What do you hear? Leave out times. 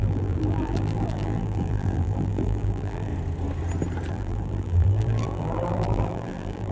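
Mountain bike riding over a dirt trail: tyre and frame rattle with a low wind rumble on the handlebar camera's microphone. A few short, high brake squeals come in now and then, from brakes the rider says are giving him trouble.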